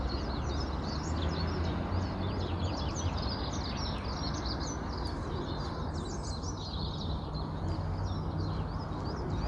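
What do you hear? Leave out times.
Small songbirds singing and chirping, many short high calls overlapping, over a steady low outdoor background rumble.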